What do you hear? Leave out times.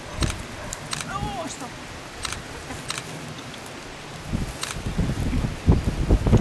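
Border Collie puppy licking and nibbling treats from a hand: small scattered mouth clicks over a quiet background.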